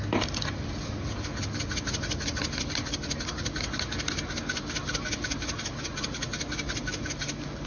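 Spice grinder twisted by hand, grinding black pepper: a steady quick run of small ratcheting clicks, several a second. A sharp knock comes just after the start and a louder one near the end.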